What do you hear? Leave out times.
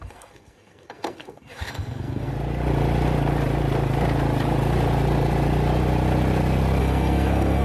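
Small underbone motorbike: a few knocks and clicks as it is handled.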